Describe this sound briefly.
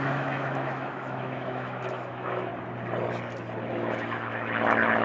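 Hawker Hurricane's Rolls-Royce Merlin V12 piston engine droning as the fighter flies past overhead.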